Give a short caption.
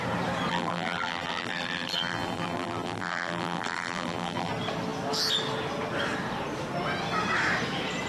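Several birds calling in the tree, short calls and chirps scattered throughout.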